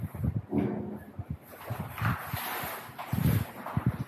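Footsteps of high-heeled shoes on a tiled floor, a run of uneven knocks.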